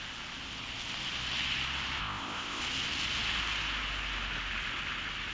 Sound effects > Vehicles
Car00082464CarMultiplePassing
automobile, car, drive, field-recording, rainy, vehicle